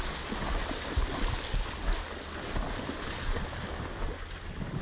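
Wind buffeting the microphone with a low, uneven rumble, over the steady wash of small choppy waves.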